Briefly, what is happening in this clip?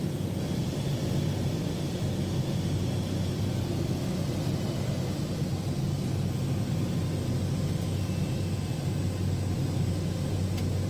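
Single-engine propeller plane's engine and propeller running at a steady cruise, heard from inside the cabin as an even, low drone.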